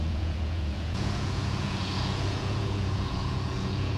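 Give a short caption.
Motorboat engine running with a steady low drone.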